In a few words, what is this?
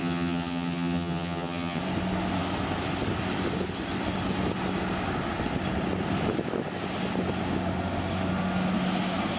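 combine harvester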